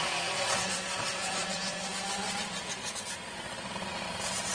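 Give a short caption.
Chainsaws working wood, the two-stroke engine pitch rising and falling as the cut takes load and the throttle is eased.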